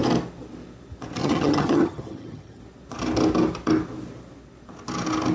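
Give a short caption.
Scissors snipping through the knit fabric of a pair of boxer briefs.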